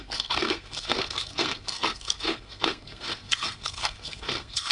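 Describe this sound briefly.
Hard, clear ice cubes being bitten and crunched between the teeth: dense runs of sharp cracks, with a few short pauses between mouthfuls.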